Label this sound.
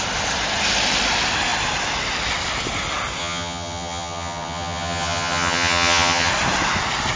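jet airliner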